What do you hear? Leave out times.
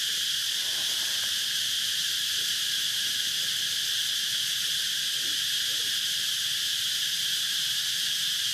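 Steady insect chorus in forest: a continuous high buzzing hiss that holds one level throughout. A couple of faint, brief pitched calls or voices sit far in the background.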